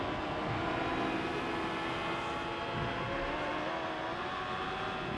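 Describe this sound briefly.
Indy car's turbocharged V8 engine running at high revs on an oval, its pitch sliding down and back up with the throttle.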